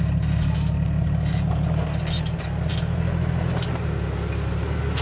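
Jeep Wrangler JK's engine running at a low, steady crawl as it creeps down a rocky trail, with scattered clicks and crunches of its tyres on the rock.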